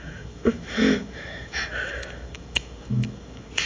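Small Lego plastic pieces being handled and pressed together: two sharp clicks, the second and louder about a second before the end, with soft nasal breathing in between.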